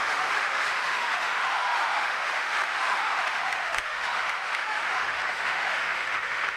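Steady crowd applause in a large arena hall.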